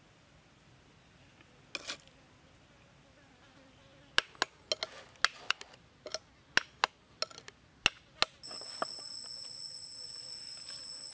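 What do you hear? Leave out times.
Knife chopping green onions on a wooden cutting board: sharp, irregular knocks, sometimes in quick runs.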